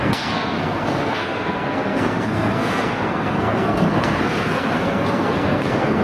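Hockey game sound in the rink: a steady wash of noise with voices and several sharp knocks from play.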